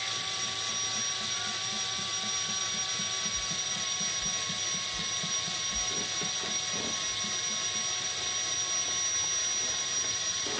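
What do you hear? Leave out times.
Small electric motor running with a steady whine, most likely the motor that turns the kinetic-painting surface under the brush.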